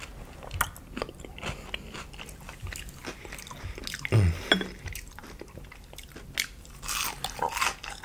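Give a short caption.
Close-miked ASMR eating: biting and chewing crisp battered fried zucchini, with sharp crunches and wet mouth clicks at irregular intervals. A few louder crunches stand out.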